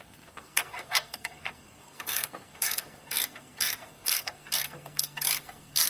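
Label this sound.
ratchet wrench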